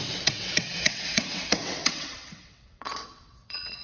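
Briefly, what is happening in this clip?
Hammer blows on a 5/16 tool used as a punch, driving a pin through the car turntable's wheel mount.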